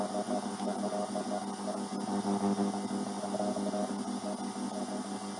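Regenerative shortwave radio receiver playing through its speaker: steady static hiss with a low hum, and faint tones switching on and off, a bit of Morse code in the noise.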